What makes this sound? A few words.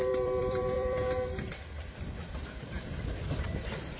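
train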